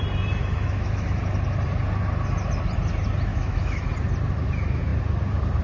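Steady low outdoor rumble, with a few faint high chirps in the middle.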